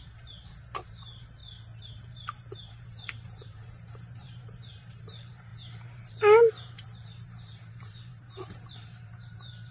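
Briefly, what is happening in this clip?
Steady high-pitched chorus of insects.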